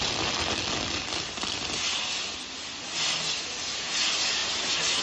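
Fireworks castle (castillo) burning: its spark fountains hissing. A loud crackle dies away over the first second or two, then the hiss comes back in spurts about once a second.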